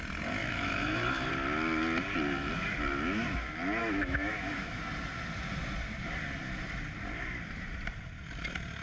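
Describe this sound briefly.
Motocross bike engine heard from a camera on the bike, revving up and falling back again and again as the rider throttles through the corners and straights, over a heavy low rumble.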